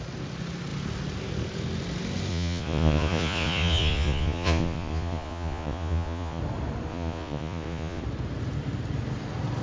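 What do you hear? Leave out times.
Riding on a motorcycle.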